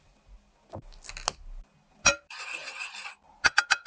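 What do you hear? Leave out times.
Sharp clinks, taps and knocks of kitchen utensils, with a wooden spoon tapping and scraping in a small metal saucepan of melted butter.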